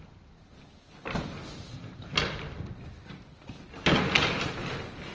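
Large paper posters rustling and crackling as they are slid off a pile, lifted and unfolded, with three louder sweeps of paper about a second and a half, two and three and a half seconds in.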